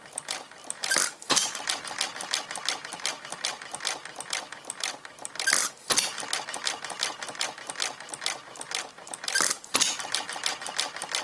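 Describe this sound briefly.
Half-scale model Olds hit-and-miss gas engine running slow: a rapid, steady clicking.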